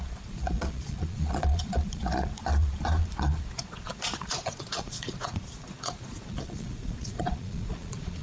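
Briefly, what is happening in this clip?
Dog gnawing on a large bone, teeth scraping and clicking against it in irregular bouts of chewing.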